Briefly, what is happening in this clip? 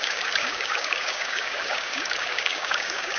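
Aquarium water bubbling continuously: a dense, even stream of small bubble pops that never breaks or changes.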